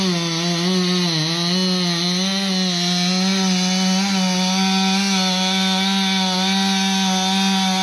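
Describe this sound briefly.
Husqvarna 395XP two-stroke chainsaw running at full throttle as it cuts into a large tree trunk, its pitch dipping briefly several times as the chain bogs down in the cut.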